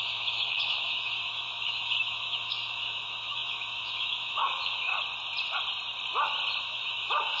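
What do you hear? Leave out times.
A steady, high-pitched chorus of frogs calling in the background, dense and unbroken.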